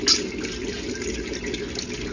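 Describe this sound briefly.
Automatic sprout grower's rotating sprinkler arm spraying water over trays of peanuts and soybeans: a steady splashing patter over the even hum of its pump.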